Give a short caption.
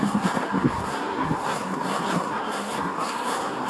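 Footsteps through dry mowed grass, in a faint steady outdoor hiss.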